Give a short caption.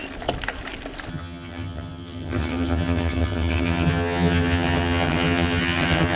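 Wind buffeting the microphone and tyre noise from a mountain bike being ridden, with a steady low hum underneath.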